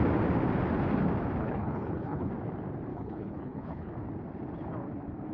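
Wind rushing across the microphone, a rough rumbling noise that is loudest at first and eases off gradually.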